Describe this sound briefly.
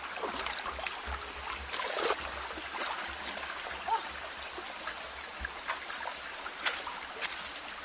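Hands splashing and sloshing in a shallow rocky stream while groping along the bottom for fish, with irregular splashes throughout.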